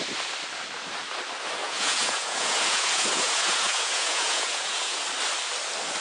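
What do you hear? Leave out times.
Tall dry grass swishing steadily as someone walks through it.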